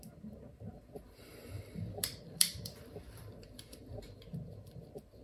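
Small plastic clicks and a brief scrape as the red end cap is worked off a bike light's battery circuit board by hand, with two sharper clicks about half a second apart near the middle.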